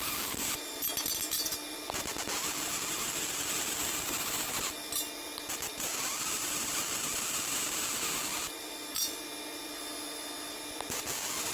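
MIG welding arc on steel, crackling and hissing steadily at low settings (about 90 A, 17 V). The arc stops and restarts three times, with sharp clicks in the pauses, the loudest about eight and a half seconds in.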